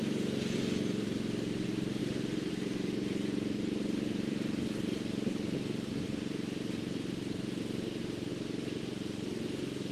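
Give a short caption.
1983 Bolens G11 lawn tractor's 11 hp Briggs & Stratton engine running steadily while mowing tall grass.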